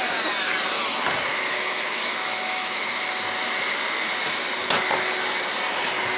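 Plunge track saw winding down after a cut, its whine falling away over about a second and a half, while the dust extractor hooked to it keeps running steadily. A single sharp knock comes about four and a half seconds in.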